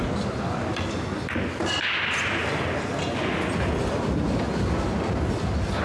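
Pool balls clicking on a pool table: a faint click about a second in, then two sharp clacks close together about one and a half seconds in, as the cue strikes the cue ball and the balls collide. A low murmur of voices runs underneath.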